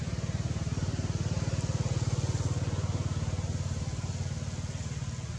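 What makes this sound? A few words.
engine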